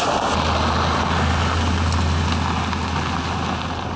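BMW X5 SUV driving: steady engine and road noise, with a low drone that comes in about half a second in.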